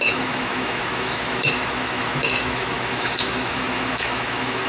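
Spoon clinking against a dish: five sharp clinks about a second apart, the first three ringing briefly.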